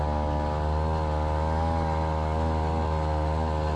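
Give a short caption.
Small brush-cutter (grass-trimmer) engine driving a long-tail propeller shaft, running steadily at speed and pushing a small boat along. Its loud note holds a near-constant pitch throughout.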